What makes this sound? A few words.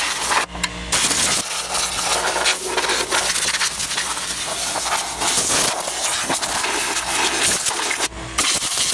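air nozzle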